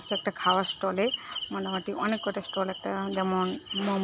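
A person's voice with several long held notes over a steady, high chirping trill like crickets.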